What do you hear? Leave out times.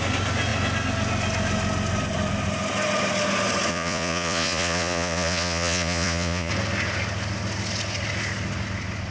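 A long freight train of loaded coal hopper cars rolls past, with steady wheel-on-rail noise and faint ringing.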